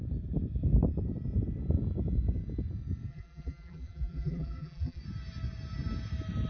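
2200 kV brushless electric motor of an RC Boeing airliner model whining steadily in flight, getting louder over the last couple of seconds as the plane passes close overhead. A loud, irregular low rumble of wind on the microphone runs under it.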